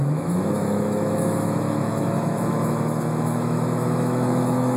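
Car engine heard from inside the cabin at full throttle from about 55 mph. The transmission kicks down about half a second in and the revs jump, then climb steadily for about five seconds. The revs drop at the end with an upshift.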